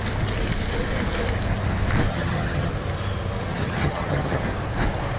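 Steady highway traffic noise, with the rumble of a mountain bike's tyres rolling over a dirt track.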